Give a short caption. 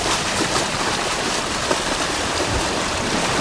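River water pouring steadily over a low weir, a constant rushing hiss with small splashy flickers.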